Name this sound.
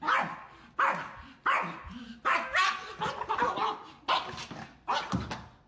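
dog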